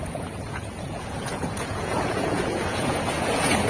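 Wind on the microphone over sea waves washing against shoreline rocks, a steady rushing noise that grows a little louder toward the end.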